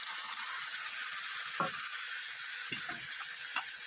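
Mustard paste sizzling in hot oil in a pan, a steady hiss. Utensils knock briefly on the pan a few times from about halfway through.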